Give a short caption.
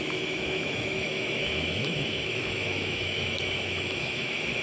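Steady high-pitched insect chorus.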